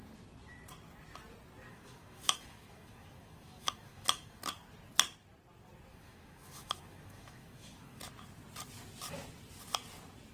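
Kitchen knife slicing shallots on a round wooden chopping board: a series of sharp, irregularly spaced knocks as the blade strikes the wood, over a steady low hum.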